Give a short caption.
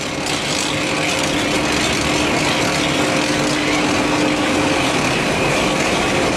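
Cable-making machinery running: steady mechanical noise with several held whining tones over a constant rattle of small clicks.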